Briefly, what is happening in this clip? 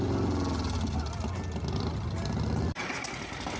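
Custom Harley-Davidson bagger's engine revving hard with rapid exhaust firing while it shoots flames from the exhaust.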